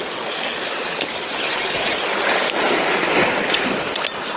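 Sea water washing and lapping against shoreline rocks, a steady rush, with a few sharp clicks about a second in, around the middle, and a quick double click near the end.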